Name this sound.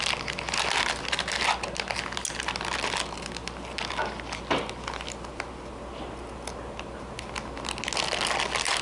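plastic bag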